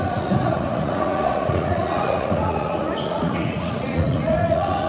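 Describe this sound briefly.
A basketball dribbling on a hardwood gym floor, with sneakers squeaking, over the chatter and calls of spectators, all echoing in the gym.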